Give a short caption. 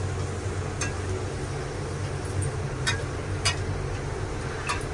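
A puri deep-frying in hot oil in a kadai while a steel slotted spoon works it. Scattered sharp clicks and pops, about seven of them, sound over a steady low hum.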